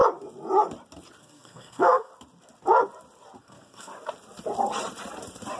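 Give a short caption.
Dogs play-fighting, barking in many short, sharp barks at an irregular pace.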